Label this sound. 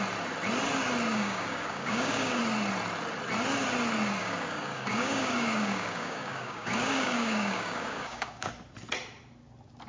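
food processor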